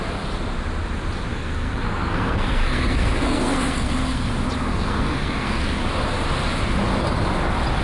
Sec., Danjin Rd., Tamsui Dist., New Taipei City - Traffic Sound
Traffic Sound, In front of the convenience store, Aircraft flying through
New Taipei City, Taiwan, 16 April 2016, ~06:00